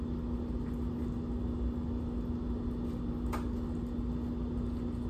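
Steady low electrical hum with faint handling of flour tortillas being rolled, and one small click about three and a half seconds in.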